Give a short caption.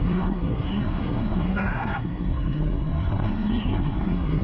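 Steady rush of wind and traffic noise from a motorcycle riding through traffic on a wet road, with a few short vehicle-horn toots.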